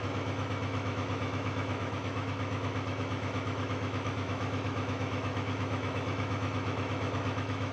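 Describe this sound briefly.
Old backhoe's engine running steadily with a deep, even hum.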